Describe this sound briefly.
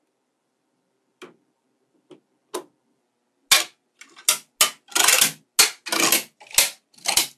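Small magnetic balls clicking and snapping together as strips of them are handled and pressed into place, in sharp separate clicks.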